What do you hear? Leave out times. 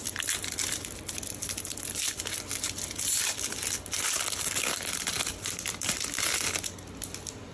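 A trading card pack's plastic wrapper being torn open and crinkled by hand.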